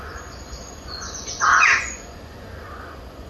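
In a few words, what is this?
bird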